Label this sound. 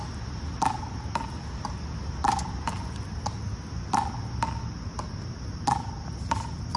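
animal call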